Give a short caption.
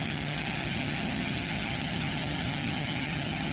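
Boeing 777-300ER's GE90 jet engines running with a steady, continuous noise that holds at an even level throughout.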